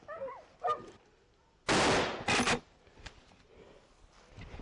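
Two shotgun shots fired in quick succession, about half a second apart, both very loud with a short echo. Before them come a few high yelps from a hunting dog.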